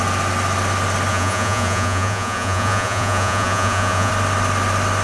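Tractor engine running at a steady speed, heard from inside the cab: a constant low hum with a fainter, even whine above it.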